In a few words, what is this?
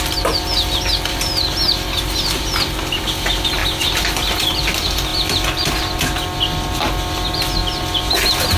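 chicks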